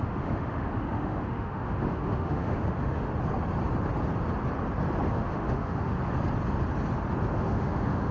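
Steady road noise of a car driving at speed on an expressway: tyres on asphalt and wind.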